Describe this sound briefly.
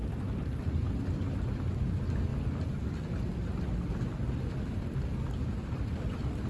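Steady rain falling, an even hiss of many fine drops with a low rumble underneath.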